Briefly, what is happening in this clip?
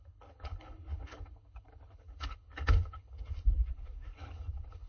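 A small cardboard box being opened by hand and an LED bulb slid out of it: cardboard rubbing and scraping, broken by several sharp knocks.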